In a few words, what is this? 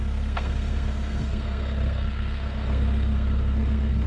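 excavator engine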